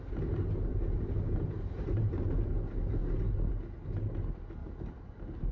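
Passenger train running on the rails, heard from inside the carriage: a steady low rumble with many small clicks from the wheels and track.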